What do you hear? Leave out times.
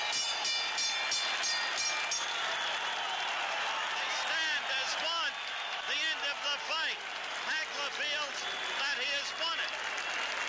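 Boxing arena crowd shouting and cheering.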